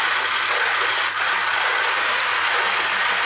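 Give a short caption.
Battery-powered toy train's small electric motor and clear plastic gears running with a steady whirring clatter, the split drive gear slipping out of mesh while momentum carries it over the break.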